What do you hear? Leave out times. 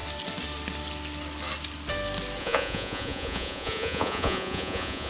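Minced garlic, chili flakes and ground pepper sizzling in hot oil in a nonstick frying pan, stirred and scraped with a wooden spatula.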